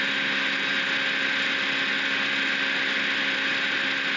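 Steady hiss with a faint electrical hum underneath: the recording's background noise, with nothing else sounding.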